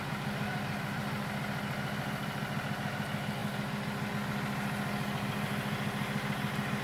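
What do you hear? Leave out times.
Diesel engine of a truck-mounted crane running steadily at a constant pitch, a low, even hum.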